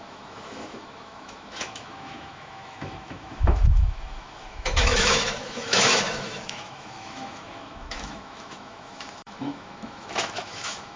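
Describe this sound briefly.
Knocks and clunks of things being handled in a home kitchen: scattered light clicks.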